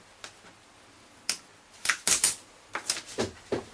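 A run of sharp, irregular clicks and light knocks, about a dozen, bunched from about one and a half seconds in until near the end: hard objects being handled on a work surface.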